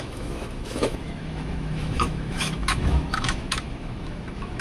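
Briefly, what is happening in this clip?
Handling noise from a motherboard being moved about in its cardboard box.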